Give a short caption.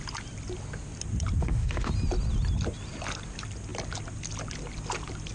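Light clicks and knocks of fishing tackle and hands on a plastic sit-on-top kayak, scattered irregularly.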